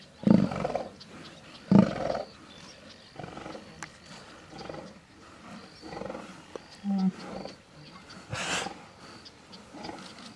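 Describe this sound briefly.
Lions growling and roaring.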